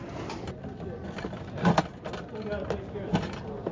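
Plastic pet travel crate clicking and knocking as its door is handled, with a sharp click about two seconds in and another near the end, over a murmur of voices.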